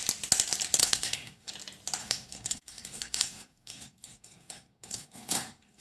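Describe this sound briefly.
Dry popcorn kernels pattering and rattling into a nonstick pan as they are shaken out of a packet, in several bursts of rapid clicks with quieter gaps between.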